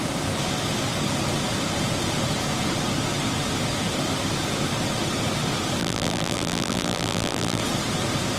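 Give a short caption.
Steady in-flight cabin noise of an airliner: an even rush of engine and airflow noise, heaviest in the low range, with two faint clicks.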